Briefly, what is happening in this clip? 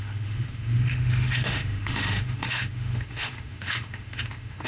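Metal spoon scraping rice from a nearly empty paperboard takeout box: many short, sharp scrapes and taps at an uneven pace, over a steady low hum.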